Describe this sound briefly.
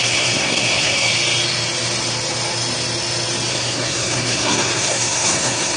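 CNC wire EDM machine cutting steel under a flood of coolant: a loud, even, high-pitched hiss over a low steady hum.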